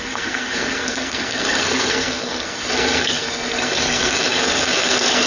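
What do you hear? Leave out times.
Canister vacuum cleaner motor and impeller running submerged in a tub of water, churning the water over a steady hum.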